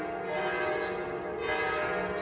the sunday bells of the church recorded from outside - in the background some traffic and approaching people
international cityscapes - topographic field recordings and social ambiences